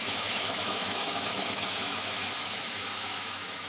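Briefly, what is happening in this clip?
Water hitting a hot kadai of frying chicken curry and potatoes.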